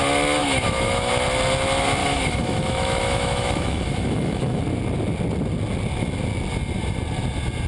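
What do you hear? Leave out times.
Suzuki SV650's 645 cc V-twin engine running under way, heard from a camera mounted low by the rear wheel, with a steady rush of wind and road noise.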